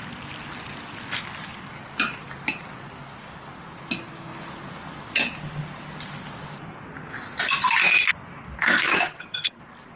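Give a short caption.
Chef's knife slicing onion on a plastic cutting board.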